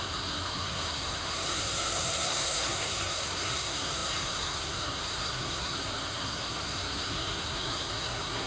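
Steady hiss of a lit gas stove burner under a stainless steel pot, slightly louder and brighter about one and a half seconds in.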